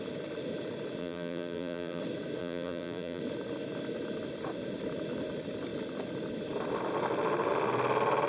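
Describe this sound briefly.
Model steam plant: a steady hiss from the Maccsteam boiler.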